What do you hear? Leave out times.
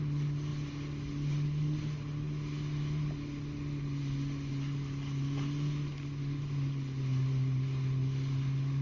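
Jet ski engine running steadily at speed.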